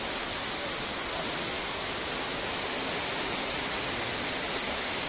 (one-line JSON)
{"title": "得子口溪, Jiaoxi Township, Yilan County - Stream sound", "date": "2016-11-18 11:48:00", "description": "Stream sound\nBinaural recordings\nSony PCM D100+ Soundman OKM II", "latitude": "24.83", "longitude": "121.75", "altitude": "145", "timezone": "Asia/Taipei"}